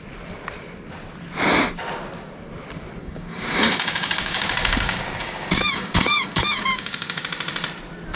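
Bursts of full-auto airsoft gunfire: runs of rapid ticking shots, and about two-thirds through, three loud short bursts with a squeaky, ringing chirp.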